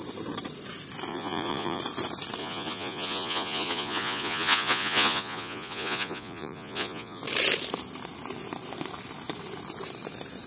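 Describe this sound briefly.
Steady high-pitched insect chirring over the low hiss of a lit portable gas stove burner.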